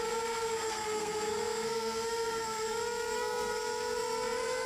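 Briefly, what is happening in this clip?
Wasp 280 FPV drone's electric motors and propellers whining steadily in flight, heard from the camera on board.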